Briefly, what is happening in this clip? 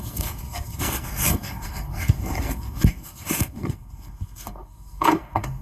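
Scattered metal clicks and knocks of a socket and wrench being handled on a suspension nut.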